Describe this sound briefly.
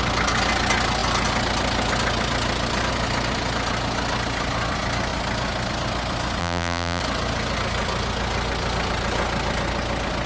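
Isuzu Elf light truck's engine idling steadily.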